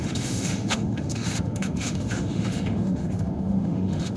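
Steady low hum of a car's idling engine heard inside the cabin, with a few light clicks and scrapes of things being handled.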